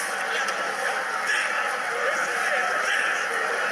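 Indistinct voices and brief shouts from a crowd over a steady hiss, with no clear words.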